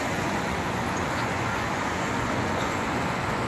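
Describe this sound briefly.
Steady road-traffic noise from cars and vans driving around a cobbled roundabout.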